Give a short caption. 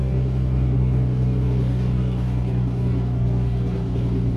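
Loud Leyland O.680 six-cylinder diesel of a Bristol RELL6L single-deck bus running under load, heard from inside the saloon.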